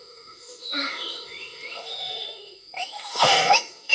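A person coughing close by, two rough coughs in quick succession near the end.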